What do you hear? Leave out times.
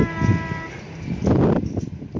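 A woman's voice outdoors.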